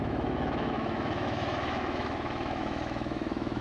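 Super Puma helicopter flying close overhead, its four-bladed main rotor chopping in a fast, steady beat over the engine noise; the beat grows more pronounced near the end.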